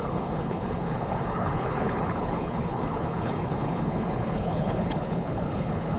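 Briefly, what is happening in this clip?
Steady rush of falling water from a waterfall.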